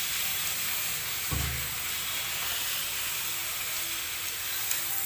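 Puri deep-frying in hot oil in a kadhai, a steady sizzle. A brief low thump comes about one and a half seconds in, and a few light clicks of the steel slotted spoon come near the end as the puffed puri is lifted out.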